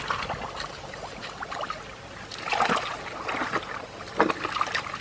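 Gloved hands groping and digging through wet mud and shallow water, with irregular squelches and splashes; the loudest come about three seconds in and again a little after four seconds.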